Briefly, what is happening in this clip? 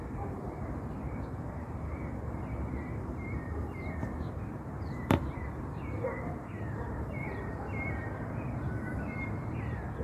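Open-air ambience.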